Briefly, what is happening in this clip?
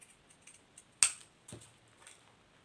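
Scissors snipping through paper in short runs of small quick cuts, following a curved line.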